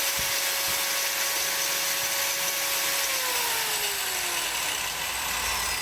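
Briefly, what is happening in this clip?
Pumpkin 4-inch 650 W angle grinder (J-series J-G9612) running with no load, a steady high whine.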